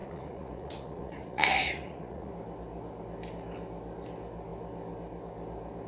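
A cooked shrimp being peeled by hand: a few small clicks and a brief squishy crackle of shell, the loudest just under one and a half seconds in, over a steady low hum.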